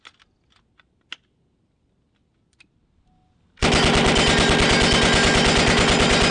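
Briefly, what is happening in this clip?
Full-automatic gunfire in three long bursts.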